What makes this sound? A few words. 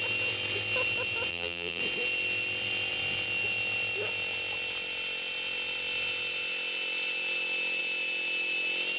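RC car motor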